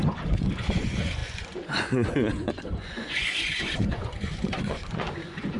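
Wind rumbling on the microphone and water lapping against a small boat's hull, with short hissing bursts every few seconds and a brief loud voice sound about two seconds in.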